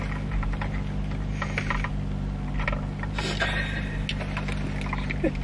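Steady low hum of an idling car engine heard inside the car's cabin, with a couple of brief rustles and small clicks from handling a drink cup and straw.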